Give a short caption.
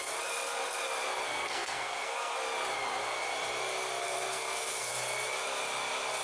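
JML Swivel Sweeper G2 cordless four-brush sweeper switching on and running, its battery motor whining steadily as the brushes spin.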